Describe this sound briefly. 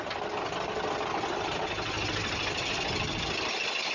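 Big Thunder Mountain Railroad mine-train roller coaster running along its track: a steady rattling rumble from the train.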